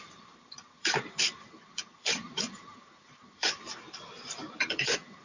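Tarot cards being handled while one is drawn from the deck: faint, scattered clicks and taps, about ten in all, at irregular intervals.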